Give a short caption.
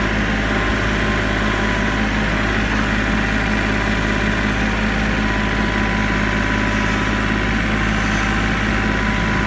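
Kubota L3901 tractor's three-cylinder diesel engine running steadily, heard close up from the operator's seat.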